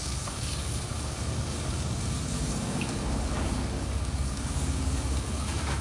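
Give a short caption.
Diced chicken sizzling steadily on an electric flat-top griddle, over a steady low hum.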